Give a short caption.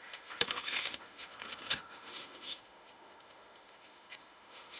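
Kitchen knife scraping and clinking against a metal skewer as grilled potato slices are pushed off onto a wooden cutting board.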